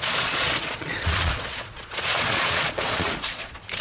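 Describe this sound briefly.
Crumpled newspaper packing rustling and crinkling as hands push it down into a cardboard box.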